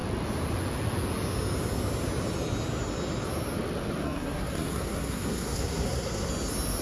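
Wind blowing steadily across the microphone, a low, even noise with no breaks.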